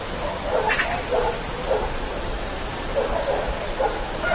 Опеченский Посад, Боровичский район, Новгородская область, Россия - Opechensky Posad July 29 2013 daytime
Summertime recording in a small Russian town called Opechensky Posad with distant dogs and cocks.
Russia